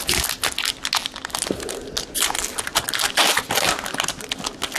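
A trading-card pack wrapper crinkling and tearing as it is opened and handled: a quick, irregular run of sharp crackles and rustles.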